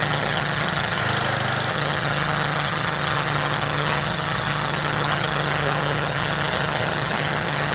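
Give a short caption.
Old Ariens snowblower's single-cylinder engine running steadily, its loudness swelling and easing a little.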